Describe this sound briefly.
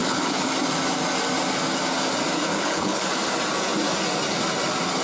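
Robot vacuum cleaner running across a laminate floor: a steady whirring hiss with a faint hum.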